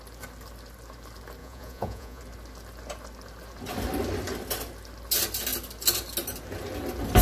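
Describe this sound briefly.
Metal utensils clinking and scraping: tomato paste is scraped and tapped off a metal measuring spoon into a stainless steel pot.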